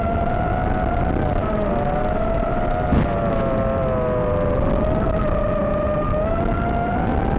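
Electric motors and propellers of an FPV aircraft whining steadily, with two close pitches that drift lower through the middle and rise again near the end as the throttle changes, over a steady rushing noise. A brief knock about three seconds in.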